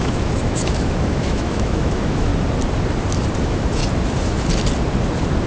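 Crinkled metallic ribbon rustling and scratching softly in a few brief, crisp bursts as fingers pleat and press it down, over a steady low hum.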